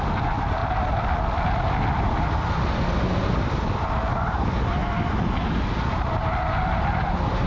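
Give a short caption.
BMW driven hard around a track course, heard from a camera mounted outside on the door: constant heavy wind buffeting and road rumble, with the tires squealing again and again through the corners.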